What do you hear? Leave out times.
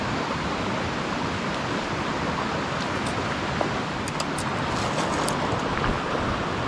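Steady rushing outdoor noise at a trout pond.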